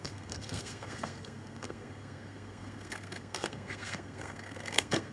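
Scissors cutting paper in a few faint, short snips. They start about halfway through, after a near-silent opening.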